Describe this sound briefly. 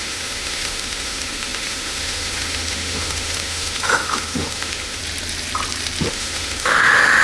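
Beef intestines sizzling on a hot grill pan: a steady frying hiss.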